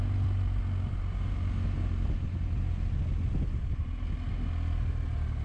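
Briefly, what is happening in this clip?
Motorcycle engine running on the move, its note rising and falling a few times with throttle and gears, over a steady road rush.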